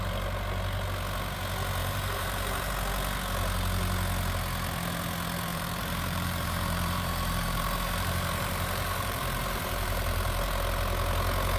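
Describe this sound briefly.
Diesel engine of a Sonalika DI 750 tractor running steadily while it drags a leveling board over loose soil.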